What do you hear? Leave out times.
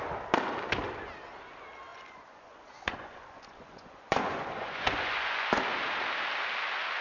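Fireworks display: aerial shells bursting with about a dozen sharp bangs, some coming in quick pairs, and three long stretches of dense crackling hiss between them.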